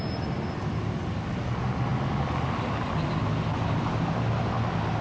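A car driving past over a steady hum of city traffic, slowly growing louder.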